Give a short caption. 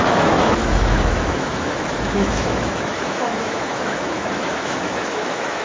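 Mountain river rushing over rocks and rapids in a steady, loud roar of water.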